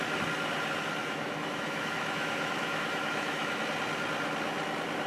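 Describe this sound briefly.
A motor or engine running steadily, with several held tones.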